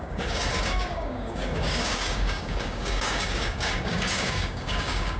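Hand-pumped hydraulic engine hoist being jacked up under load, about four pumping strokes roughly a second apart with creaks of metal, as it lifts a car engine off its mounts.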